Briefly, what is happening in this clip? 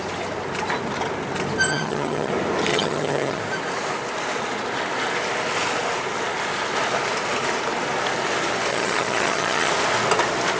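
Combo motor cruiser under way close by.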